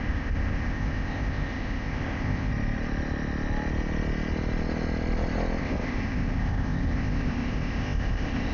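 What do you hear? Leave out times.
Dirt bike being ridden, running steadily with strong low wind rumble on the microphone.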